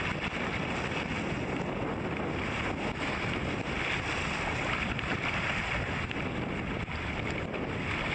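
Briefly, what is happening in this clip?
Force 5 wind buffeting the microphone over the rush and splash of waves around a sea kayak sailing fast downwind: a steady, loud rush of wind and water.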